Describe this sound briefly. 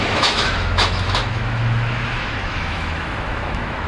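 Metal roll-down security gate rattling and clanking as it is pushed up.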